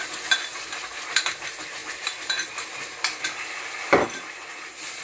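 Wooden spatula scraping a thick paste out of a container into a pan of hot ghee and spices: a run of light clicks and scrapes, then a single thump about four seconds in. From about five seconds a steady sizzle as the paste fries in the ghee.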